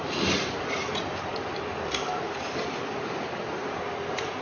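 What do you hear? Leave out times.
Thin aluminium strips cut from a drink can being handled and bent by hand: faint crinkling and a few light metallic clicks.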